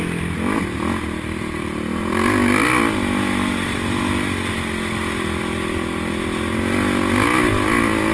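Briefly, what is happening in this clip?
Motocross bike engine being raced around a dirt track, revving up and easing off again and again so its pitch keeps rising and falling through the gears, with clatter and knocks from the bike over the bumps, heard from a camera mounted on the bike.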